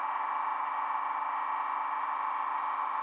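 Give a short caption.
Sound decoder of a Roco model of a DB class 218 diesel locomotive playing its air-compressor sound (function F9).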